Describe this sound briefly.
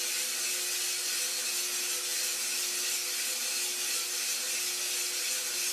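Iroaster600 coffee roaster running with a steady motor hum.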